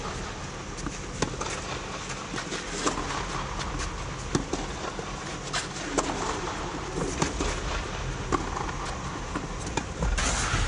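Tennis rally: sharp pops of a tennis ball struck by rackets and bouncing, about one every second and a half, over a steady background rush. Near the end a louder low rumble comes in.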